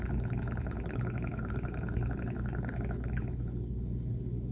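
Vodka poured from a jar's pour spout into a shot glass: a faint trickle whose pitch rises steadily as the glass fills, stopping about three seconds in.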